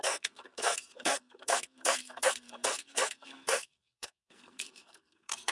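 Cordless driver with a Torx T27 bit running out the already loosened bolts of the solenoid retaining bracket on a ZF 6HP26 automatic transmission's valve body: a quick run of about ten short, scratchy bursts over four seconds, then a few fainter ones near the end.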